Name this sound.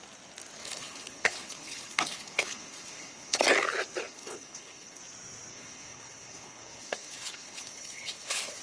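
cooking pot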